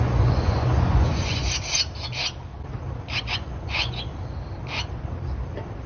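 A steady high insect trill, typical of crickets, with several short raspy scratching sounds over it: a quick cluster about one and a half seconds in, then single ones spaced about a second apart.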